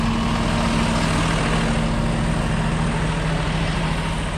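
Fendt tractor's diesel engine idling steadily, heard from close beside the tractor.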